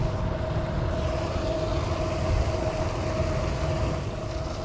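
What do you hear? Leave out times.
Pond paddlewheel aerator running: a steady motor hum over churning water that holds throughout.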